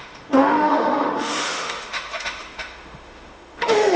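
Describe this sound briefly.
A man groaning with effort through heavy reps on a plate-loaded chest press machine.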